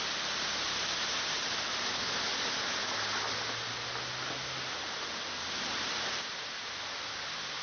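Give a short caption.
Vehicles driving slowly through deep floodwater in a road underpass: a steady rush of churning, splashing water mixed with engine noise.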